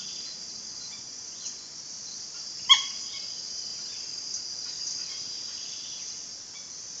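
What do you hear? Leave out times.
A steady high insect chorus.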